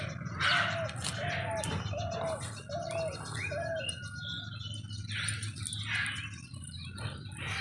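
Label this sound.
birds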